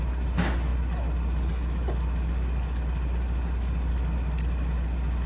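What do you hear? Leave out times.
Steady low hum of an air conditioner, with faint small clicks and smacks as a young kitten takes milk from a feeding syringe, and a couple of sharper clicks.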